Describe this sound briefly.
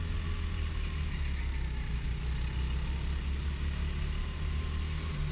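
Go-kart engine running under way, heard from on board the kart: a loud, steady low drone whose pitch slowly rises and falls as the kart speeds up and slows.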